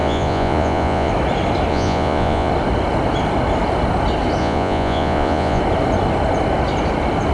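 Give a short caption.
Steady outdoor background noise like distant traffic, starting abruptly a moment in, with faint scattered high wild-bird chirps and a faint high note repeating at regular intervals.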